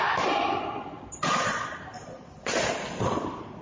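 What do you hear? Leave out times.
Badminton rally.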